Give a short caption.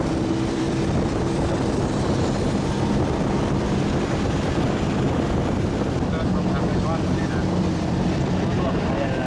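Small motorbike engine running while riding in traffic, with wind on the microphone.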